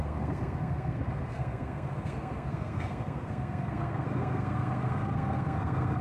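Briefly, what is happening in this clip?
Yamaha R15 V3's 155 cc single-cylinder engine running while the bike is ridden at town speed, mixed with wind rushing over the microphone.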